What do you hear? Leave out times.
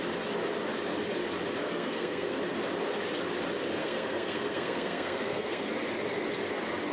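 Whirlpool bathtub with its jets on: the pump running steadily and the water churning and bubbling in the tub.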